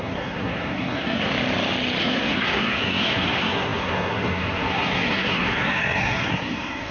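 Parked coach's diesel engine idling, with road traffic passing that swells twice, about two seconds in and again about six seconds in.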